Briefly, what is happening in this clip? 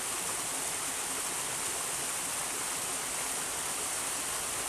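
A small wild mountain stream rushing and splashing in an even, unbroken hiss of water.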